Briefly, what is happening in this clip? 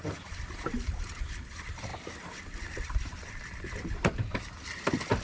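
Sea water lapping against a small boat's hull under a steady low wind rumble, with scattered sharp knocks and clicks.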